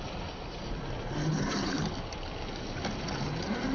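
1/10-scale RC rock crawler's brushed electric motor and drivetrain whining, the pitch rising and falling as the throttle is worked, over a steady hissing background.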